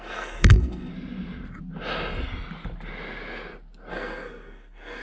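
A single sharp knock about a second in, then a person breathing heavily close to the microphone, several breaths in a row.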